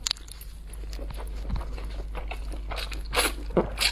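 Close-miked eating of black bean fire noodles: chewing with small wet mouth clicks, and a couple of short slurps near the end.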